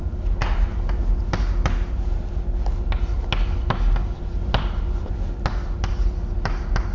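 Chalk tapping and scraping on a blackboard as a chemical formula is written: irregular sharp taps and short strokes, roughly one or two a second, over a steady low hum.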